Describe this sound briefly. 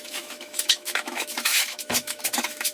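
Wooden frame legs of two-by-four lumber being handled and laid down on a concrete floor: a run of irregular knocks, clatters and rubbing of wood on wood and on the floor, over a faint steady hum.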